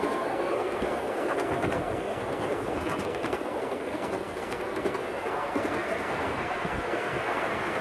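Miniature ride-on railroad train rolling along its track, with a steady rumble and the small wheels clicking over the rails.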